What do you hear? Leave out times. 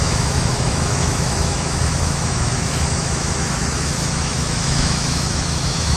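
Outdoor field ambience: a steady high chorus of insects that swells a few times, over a steady low rumble.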